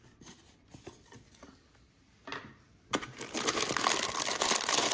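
Packaging handled in a gift box: a few light knocks and a thump, then from about three seconds in a loud, continuous crinkling and rustling of a plastic bag of gummy candy being pulled out.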